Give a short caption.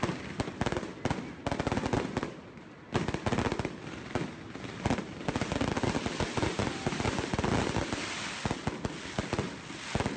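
Fireworks display: a rapid, dense barrage of bangs and crackling from shells bursting overhead.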